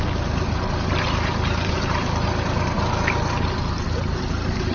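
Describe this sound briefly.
A small boat's outboard motor running steadily at trolling speed, a constant low hum, with water trickling and splashing along the hull.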